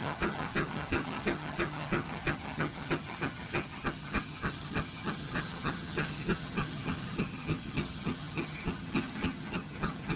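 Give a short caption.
GWR Modified Hall 4-6-0 steam locomotive No. 7903 'Foremarke Hall' pulling away from a standstill.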